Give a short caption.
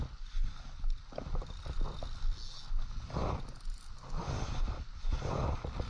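Wind buffeting a body-worn camera microphone, with jacket fabric rustling and scraping as the angler cranks a spinning reel to retrieve the line.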